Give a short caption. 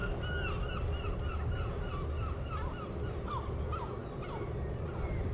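Birds calling with many short, repeated honking calls over a steady low rumble of wind and tyres.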